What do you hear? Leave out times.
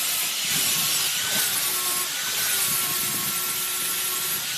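Angle grinder with an abrasive disc grinding welds on square steel tubing: a steady high whine with hiss.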